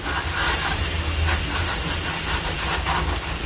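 Parker 61 fountain pen's medium nib scratching lightly across paper in short, irregular strokes as cursive letters are written.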